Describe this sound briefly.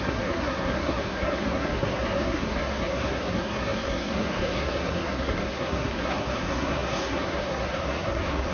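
GE B23-7 diesel locomotive running steadily with a constant whine.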